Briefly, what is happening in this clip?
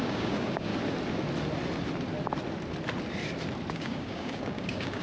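Rain starting to fall, a steady hiss with a few sharp drop taps close by.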